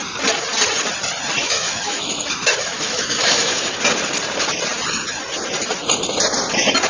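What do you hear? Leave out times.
Metre-gauge freight train of tank cars rolling past: a steady rumble of wheels on the rails, with a few sharp, irregular clacks. The sound is sped up threefold.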